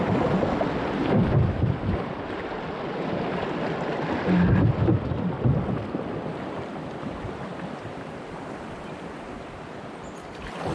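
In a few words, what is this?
river rapids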